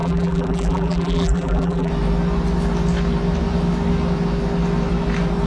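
Steady low hum with faint, scattered crinkles and light clicks as a sheet of dry roasted nori and wooden chopsticks are handled to wrap noodles.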